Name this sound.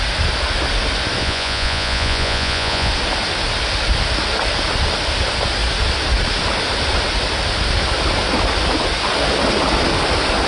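waves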